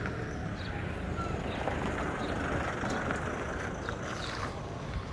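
Outdoor street noise of passing traffic, a steady rumble that swells through the middle and eases off near the end.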